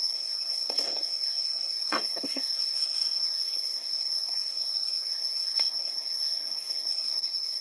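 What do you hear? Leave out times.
A steady, high-pitched insect drone from the surrounding forest, with a few light taps and knocks of handled utensils.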